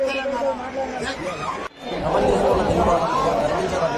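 Voices talking over one another in a crowd, with a short break about two seconds in, after which the chatter is louder and denser.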